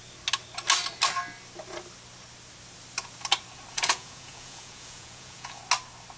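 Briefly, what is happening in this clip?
Dual 1019 turntable running with a steady low hum, with scattered sharp mechanical clicks and clacks.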